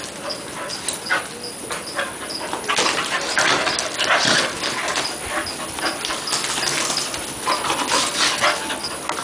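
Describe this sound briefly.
Two dogs, a red heeler type and a miniature schnauzer, play-wrestling.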